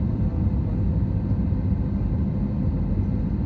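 Steady low rumble of an Airbus A320-family jet's engines and airflow, heard from inside the passenger cabin over the wing while in flight.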